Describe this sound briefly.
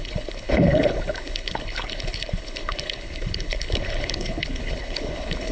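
Underwater sound heard through a submerged camera: a muffled wash of moving water with scattered small clicks and crackles.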